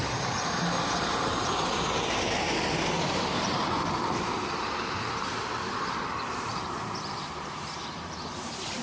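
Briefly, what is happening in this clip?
A road vehicle passing close by.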